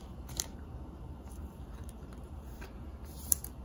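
A trading card being handled and slid into a soft plastic sleeve: faint plastic rustling with two short sharp clicks, about half a second in and near the end.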